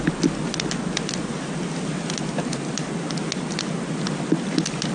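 Metal spoon clinking and scraping against a metal camp pot while eating fish soup: scattered light clicks at uneven intervals, a few sharper ones near the end.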